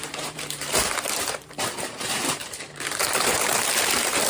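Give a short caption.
Plastic courier mailer bags crinkling and rustling as they are handled and opened, with a few sharper, louder crackles along the way.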